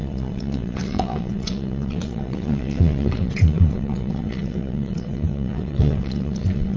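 A person chewing a mouthful of rice and stew close to the microphone, with small wet mouth clicks. A few dull low knocks come in the second half, over a steady low hum.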